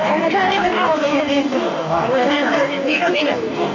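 Speech only: a woman talking into a handheld microphone, her words not made out, with overlapping chatter.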